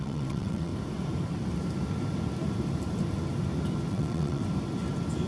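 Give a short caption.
Steady cabin noise of a Boeing 777-200 in flight, heard from a window seat over the wing: a low rumble of the jet engines and airflow, with a thin steady whine above it.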